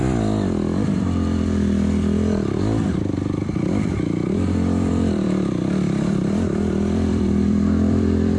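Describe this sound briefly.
Honda CRF250R dirt bike's single-cylinder four-stroke engine running under way, its note dipping and climbing back up several times as the throttle and gears change.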